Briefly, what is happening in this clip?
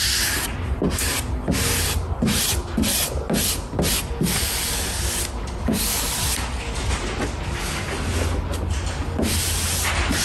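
Hand squeegee sweeping across matte air-release vinyl wrap film to press it down onto a truck hood.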